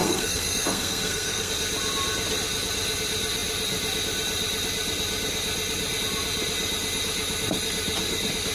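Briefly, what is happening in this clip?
Narrow-gauge saddle-tank steam locomotive standing at the platform, hissing steam steadily.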